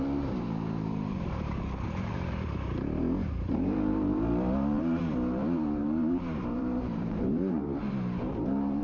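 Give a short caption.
Dirt bike engine under riding load, its pitch rising and falling over and over as the throttle is opened and rolled off through the jumps and turns of a motocross track.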